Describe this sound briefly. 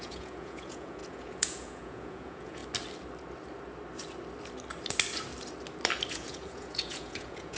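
Gold glitter slime pulled out of its plastic tub and handled.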